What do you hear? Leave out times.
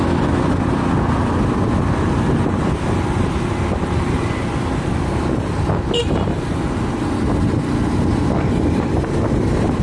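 A car driving through city traffic.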